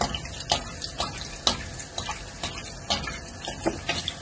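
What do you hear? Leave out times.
Breadcrumbed bread pocket deep-frying in hot oil in a kadai: a steady sizzle with scattered sharp crackles and clicks as a slotted metal spatula works it in the oil.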